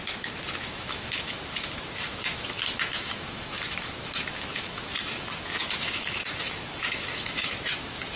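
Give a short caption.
Folded origami paper crinkling and crackling as fingers press and pinch it into shape, in soft, irregular clicks scattered throughout.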